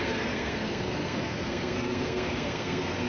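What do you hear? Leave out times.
Steady hum and hiss of a CNC router's vacuum table pump running.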